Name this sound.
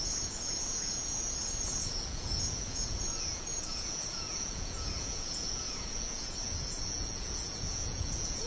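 cricket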